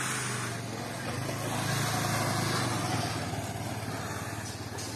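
A motor vehicle engine running nearby as a steady low hum, growing louder to about halfway through and then fading away.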